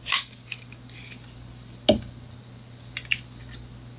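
Plastic resin bottles being handled and set down on a tabletop: a sharp click, a knock about two seconds in and a few light clicks a little later, over a faint steady electrical hum.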